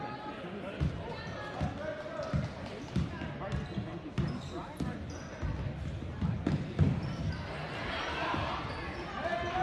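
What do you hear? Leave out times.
A basketball bouncing on a hardwood gym floor as players dribble.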